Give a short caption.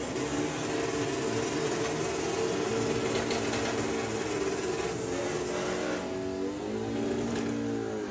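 Drag-racing VW Beetle doing a burnout: the engine is held at high revs while the rear tyres spin in smoke.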